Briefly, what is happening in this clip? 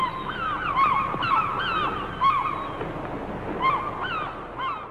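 Seagulls calling over a steady wash of noise.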